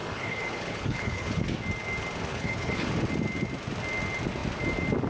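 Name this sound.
reversing beeper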